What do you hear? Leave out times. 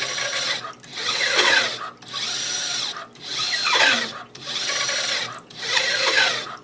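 Motorized ultrasonic corrosion scanner (Raptor RCA-10) driving its probe carriage back and forth along the pipe in a raster scan.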